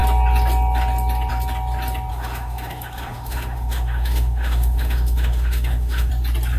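Howard Miller triple chime mantel clock ticking steadily while the last notes of its chime ring on and fade away. A single sharper click comes near the end, just before the chime starts again.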